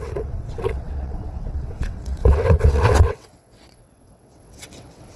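Handling and rustling noise with wind rumble on the phone's microphone, which drops away suddenly about three seconds in, leaving a few faint rustles and clicks, as someone searches for a receipt.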